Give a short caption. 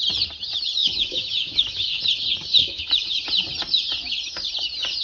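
A brood of young chicks peeping nonstop, a dense high chorus of short falling chirps.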